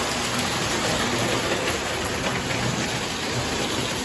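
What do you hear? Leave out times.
Toy trains running on metal model-railway track: a steady, continuous noise of wheels on the rails as the trains circle the layout and pass close by.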